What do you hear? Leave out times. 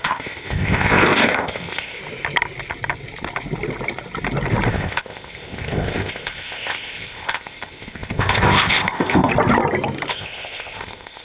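A scuba diver's regulator breathing underwater.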